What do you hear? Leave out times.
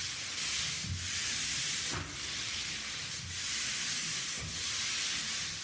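Pole sander rubbing sandpaper over a textured drywall wall in steady, repeated up-and-down strokes, a dry scratching sound. A few dull knocks come in between the strokes, and there is a brief break late on.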